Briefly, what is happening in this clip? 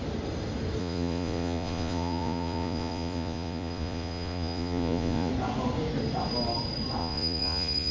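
State Railway of Thailand passenger train rolling along a station platform.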